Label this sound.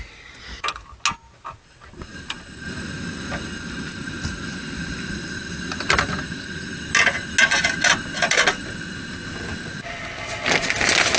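gas stove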